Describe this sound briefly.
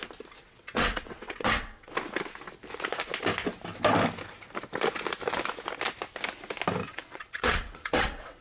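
Polyethylene vapor-barrier sheeting crinkling as it is folded and pressed flat, with sharp hammer-stapler strikes driving staples to hold it.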